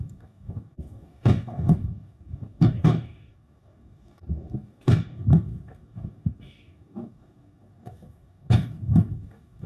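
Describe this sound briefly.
Stunt scooter clattering and knocking on concrete and thumping onto a mattress during flip attempts.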